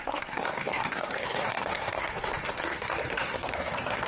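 A crowd applauding, many hands clapping together in a dense, steady patter.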